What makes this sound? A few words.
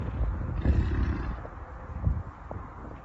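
bison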